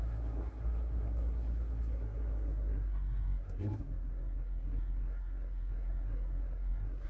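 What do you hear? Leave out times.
Stinger Stacker 8500 bale stacker's engine running steadily, heard from inside its cab as a loud low drone.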